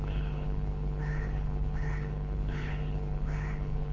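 A bird calling five times in short, harsh calls, roughly one every 0.7 s, over a steady electrical hum.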